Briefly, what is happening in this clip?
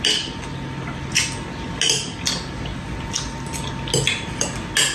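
Metal fork and knife clinking and scraping against a ceramic bowl as the last of the spaghetti and tomato sauce is gathered up.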